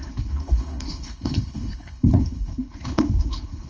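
A dog at rough play up close, with scattered rustles, knocks and handling noise; a woman cries out "Ow!" about two seconds in.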